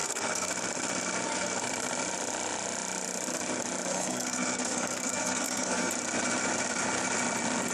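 Home cotton candy machine running, its spinner-head motor whirring steadily with a hum while it spins out sugar floss. A light knock about five and a half seconds in.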